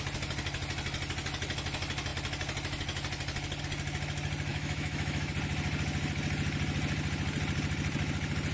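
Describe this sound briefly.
Large band sawmill running steadily as its blade rips lengthwise through a dry teak log: a loud, even machine drone with a steady low hum.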